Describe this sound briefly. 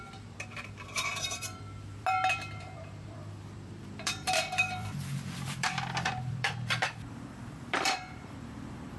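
Camp furniture and metal gear being handled and set up: a string of sharp metallic clinks and knocks, several ringing briefly.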